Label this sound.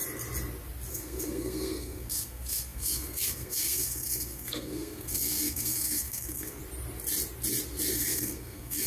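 straight razor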